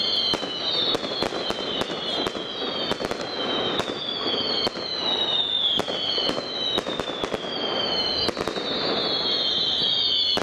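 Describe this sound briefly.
Fireworks display: an irregular run of sharp bangs and crackling reports.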